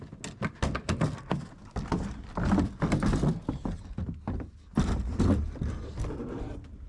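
Helicopter engine cowling panel being worked loose and pulled off by hand: a long run of irregular knocks, clunks and rattles, starting suddenly and easing off near the end.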